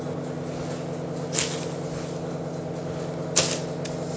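Two light taps about two seconds apart as pieces of soft dough are set down on a parchment-lined metal baking tray, with a fainter tap near the end, over a steady low hum.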